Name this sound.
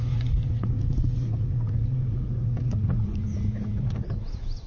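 motor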